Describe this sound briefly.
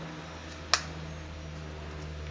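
Hard plastic parts of a Tommee Tippee Explora straw cup lid clicking and clacking as they are pried apart and set down on a table: a dozen or so sharp clicks and taps at uneven intervals.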